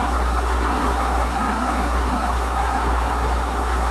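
Whirlpool Duet Steam front-load washing machine spinning its drum at 1300 RPM, the maximum spin speed: a steady low rumble with a faint steady hum above it.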